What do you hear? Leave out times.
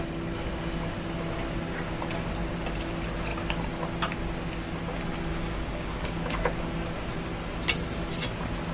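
A person eating bananas by hand: soft chewing and peel handling, with scattered light clicks and clinks from glass and metal bangles and a steel plate, over a steady low hum.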